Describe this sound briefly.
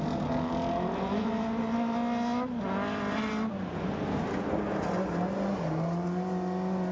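Rallycross car engine running hard at high revs, its note stepping down and climbing again several times as it changes gear and lifts for corners.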